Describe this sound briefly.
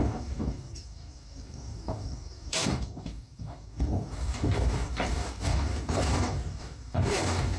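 Irregular knocks, bumps and scraping of hard objects being handled and moved.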